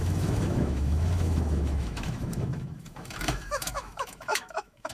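Truck engine running, heard from inside the cab, then cutting out about two seconds in. After it stops comes a run of sharp clicks and short squeaks.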